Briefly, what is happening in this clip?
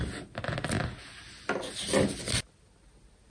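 Irregular clicks and rustles of pens, paper and a notebook being handled on a desk.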